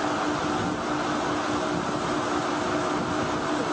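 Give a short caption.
Steady loud rush of data-center server cooling fans and forced air moving through a server aisle, with a faint steady hum running under it.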